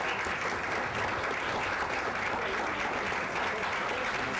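Audience applauding steadily, a dense even clapping that neither builds nor fades.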